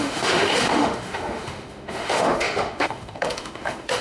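Cardboard shipping box being opened by hand: the cardboard flaps and tape scrape and rustle in two stretches, followed by a few short sharp knocks near the end.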